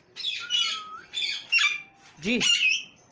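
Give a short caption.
Caged pet parrots squawking.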